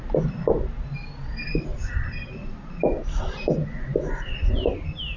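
Felt-tip whiteboard marker hatching quick strokes on a whiteboard, an irregular series of short taps about two a second with a pause in the middle. A few brief squeaks of the marker tip come near the end as letters are written.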